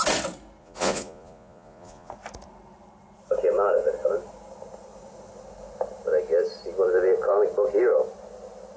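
Sanyo Betacord Betamax VCR fast-forwarding a tape, the cassette making a loud rasping noise, cut off about half a second in by the clunk of a piano-key control, with a second clunk shortly after. From about three and a half seconds in, film dialogue plays from the TV's speaker over a faint steady hum.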